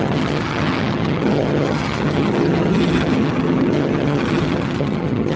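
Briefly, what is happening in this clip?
Fireworks going off in a rapid, continuous barrage of bangs and crackles.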